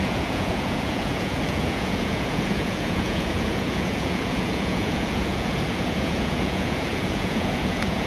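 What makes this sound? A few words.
stream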